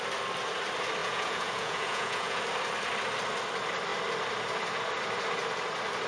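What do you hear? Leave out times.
Ward No. 7 combination turret lathe running under power, its spindle and drive making a steady mechanical whirr, working as it should.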